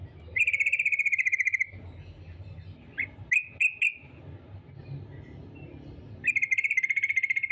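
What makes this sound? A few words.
bulbul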